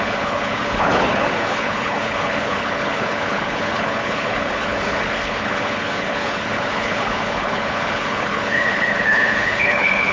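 Steady hum and hiss of a workshop interior, with one sharp knock about half a second in and a few brief high tones near the end.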